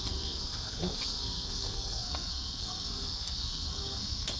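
Steady high-pitched chorus of insects trilling, with a few faint ticks and one sharp click near the end.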